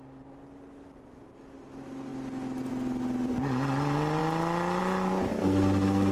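Lotus Evora 400 sports car's supercharged V6 accelerating, coming up from faint to loud with its pitch climbing. The pitch dips briefly partway through. Shortly before the end it drops suddenly, as at an upshift, and the engine runs on louder and steady.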